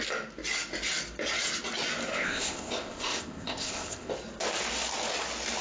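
A metal spoon scraping and clinking inside a stainless-steel blender jug as thick blended mixture is scooped out, in a quick irregular run of metal clinks. About two-thirds of the way through the clinking stops and a steady rustling takes over.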